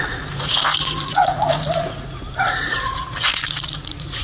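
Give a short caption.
Soaked bobcat pelt being twisted and wrung out by hand.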